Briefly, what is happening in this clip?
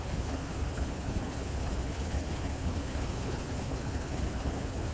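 Steady rush of wind and sea along a ferry under way, over a deep unbroken rumble with a faint steady hum.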